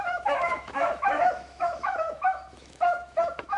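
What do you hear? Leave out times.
A pack of beagles baying as they run a rabbit by scent.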